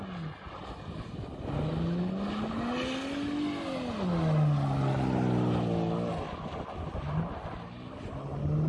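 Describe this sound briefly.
Holden VZ Commodore's 3.6-litre V6 revved hard and let fall again and again while the car is slid sideways.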